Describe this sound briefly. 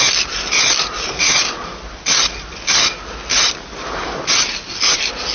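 Motip aerosol spray paint can hissing in about a dozen short, uneven bursts: quick light passes laying a first coat on the most worn spots of a steering wheel.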